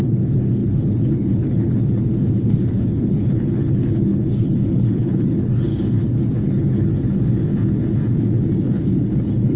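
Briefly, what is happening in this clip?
Jet airliner cabin noise in flight, heard inside the cabin: a steady, low, even rush of engine and airflow noise with no change in pitch or level.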